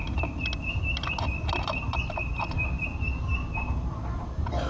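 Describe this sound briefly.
Zebra dove (perkutut) cooing.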